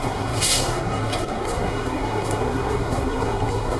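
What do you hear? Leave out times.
Diesel freight locomotive running along the line, heard from inside the cab: a steady engine drone with many short light clicks.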